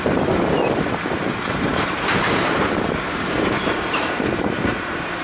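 Munich U-Bahn type A train standing at an underground platform with its doors open: a steady hum of the train and station, broken by irregular low bumps and rustling and one brief sharp hiss about two seconds in.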